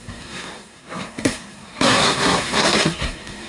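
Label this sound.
handling noise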